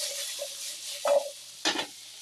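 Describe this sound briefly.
Sliced carrots and celery frying in oil in a nonstick skillet.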